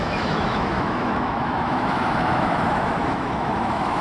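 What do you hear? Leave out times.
Steady road traffic noise of cars passing close by, mixed with the engine noise of a jet airliner on its landing approach.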